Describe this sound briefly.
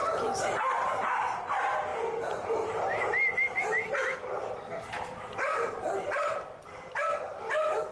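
Many dogs barking and yipping together without a break, the continuous din of a shelter's kennel block.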